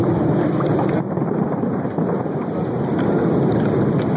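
Distant fireworks over a lake: a steady low rumble like rolling thunder, with scattered faint pops and crackles and one sharper pop about a second in.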